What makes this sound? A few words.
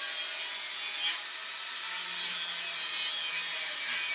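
angle grinder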